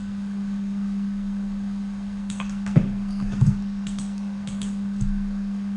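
A steady hum, with about six scattered computer mouse clicks as colours are picked and painted in software.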